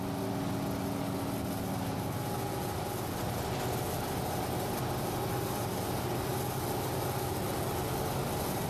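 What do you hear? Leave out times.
Inside a moving Gillig Advantage hybrid transit bus.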